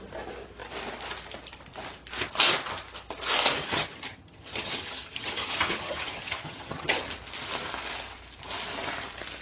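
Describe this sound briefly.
Crinkling and rustling of wrapping being handled and torn.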